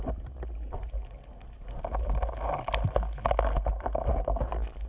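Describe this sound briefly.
Underwater noise through a GoPro camera.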